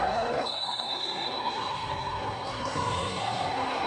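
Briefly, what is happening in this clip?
Echoing sports-hall noise during a pause in a volleyball game: voices of players and onlookers, with a volleyball bouncing on the court floor.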